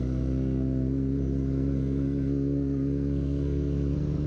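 Yamaha R6 sport bike's inline-four engine running under steady throttle while riding, its note climbing gently in the second half as the bike speeds up.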